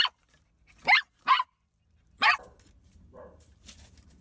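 A young puppy barking: four short, sharp, high-pitched barks, the middle two close together.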